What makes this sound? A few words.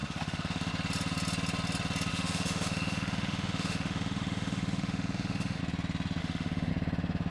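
train engine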